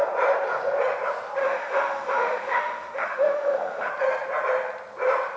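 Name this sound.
dog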